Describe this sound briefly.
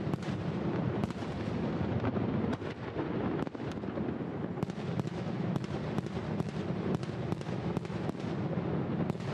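Daytime aerial firework salutes bursting in a rapid, continuous barrage.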